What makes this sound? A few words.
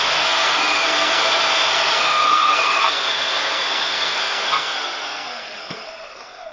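band saw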